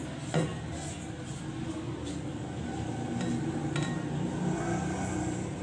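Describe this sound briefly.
Ground spices being scraped off a ceramic plate into a glass bowl with a spatula.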